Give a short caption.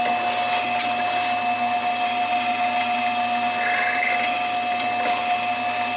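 Drill press motor running steadily.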